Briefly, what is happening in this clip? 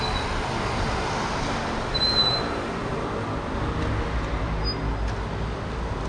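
City street traffic noise heard from a moving bicycle: a steady low rumble of vehicles and road noise, with a few short high chirps and a couple of brief knocks late on.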